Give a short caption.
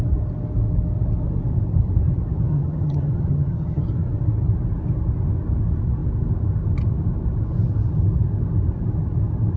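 Steady low rumble of road and engine noise inside a moving car's cabin, with a few faint ticks scattered through it.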